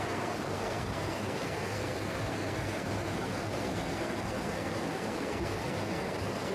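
Shallow stream running over flat rock ledges and stones: a steady, even rush of water.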